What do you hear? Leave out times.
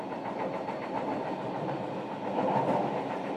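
JR Kyushu 305 series electric train with Toshiba permanent-magnet synchronous traction motors, running between stations, heard from inside the motor car: a steady rumble of wheels on rail and running gear.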